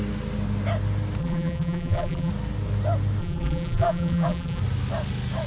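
Dogs drinking and paddling in a plastic kiddie pool, with short sounds about once or twice a second. A steady low motor drone runs underneath.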